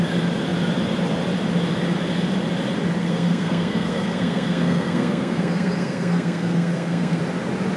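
Inside a Toronto TTC Line 1 subway car running into a station: a steady rumble of wheels and traction motors with a strong low hum, and a thin high whine that fades out about halfway through.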